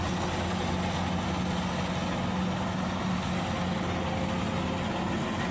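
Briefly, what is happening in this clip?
Kubota DC-105X diesel combine harvester running at a steady working speed while it cuts and threshes rice, a constant deep drone with mechanical clatter over it.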